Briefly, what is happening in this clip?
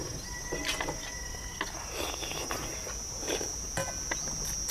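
Noodle soup being eaten fast: chopsticks and spoons click and tap against stainless steel bowls, with slurping of noodles. A steady, high insect drone runs underneath.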